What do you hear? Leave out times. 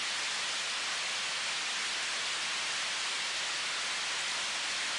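Pouring rain: a loud, steady, even hiss with no change throughout.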